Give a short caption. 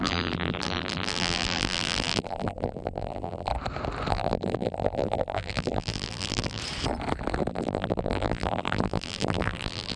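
Waterfall pouring down at close range, a loud, steady rush of water.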